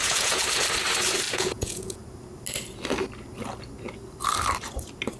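Crushed Hot Cheetos poured out of a crinkly snack bag, their crumbs pattering down for about the first two seconds, then a few separate crunches as the spicy chip-covered avocado is eaten.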